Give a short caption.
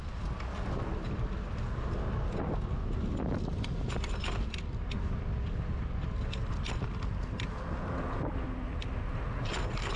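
Wind buffeting the microphone of a camera carried on a moving bicycle, a steady low rumble, with scattered light clicks throughout.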